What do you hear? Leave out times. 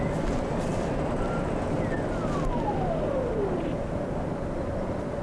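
Electric ducted-fan engines of a large RC airliner model whine while it rolls along the runway, their pitch rising and falling with the throttle.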